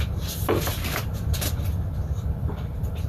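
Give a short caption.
Plastic CD jewel cases being handled and picked up: soft rustling and light clacks.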